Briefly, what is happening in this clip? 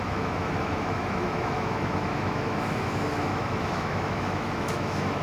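Inside the cabin of an MTR M-Train running between stations.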